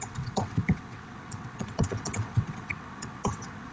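Typing on a computer keyboard: an uneven run of soft key clicks, with one sharper keystroke about three and a half seconds in.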